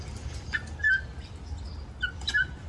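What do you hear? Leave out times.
Helmeted guineafowl and doves feeding and squabbling.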